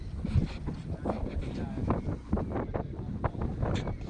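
Wind buffeting the GoPro's microphone in a low, uneven rumble, with scattered knocks and taps throughout.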